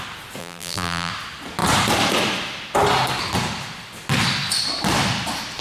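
Basketball bouncing on a hardwood gym floor: about six loud, separate bounces roughly a second apart, each echoing in the hall.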